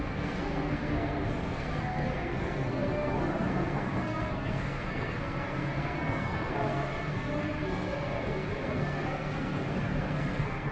Manuel J. Clouthier, Punta Campestre, León, Gto., Mexico - A la entrada del gimnasio Sport City.
At the entrance of the Sport City gym.
I made this recording on april 23rd, 2022, at 2:45 p.m.
I used a Tascam DR-05X with its built-in microphones and a Tascam WS-11 windshield.
Original Recording:
Type: Stereo
Esta grabación la hice el 23 de abril de 2022 a las 14:45 horas.